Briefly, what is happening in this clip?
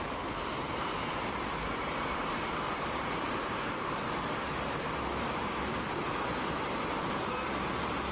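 Jet engines of an Airbus A320-family airliner climbing out after takeoff.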